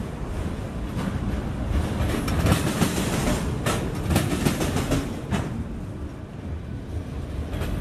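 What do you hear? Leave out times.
Freight train of multilevel autorack cars rolling past, steel wheels rumbling and clattering on the rail.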